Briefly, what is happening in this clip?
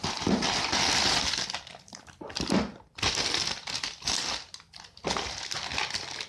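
Plastic postal bag crinkling and rustling in the hands as it is torn open and a toy in a plastic bag is pulled out, with several sharp snaps.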